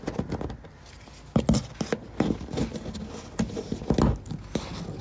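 A plastic trim-removal tool prying a Ford Transit's plastic interior wall panel away from the body: scraping with a few sharp clicks and snaps as the panel's clips give, the loudest about four seconds in.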